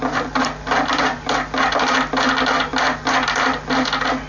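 White plastic side bearing on a Dobsonian telescope base being turned by hand onto its bolt and lock nut, a quick run of small scratchy clicks and rubs against the board.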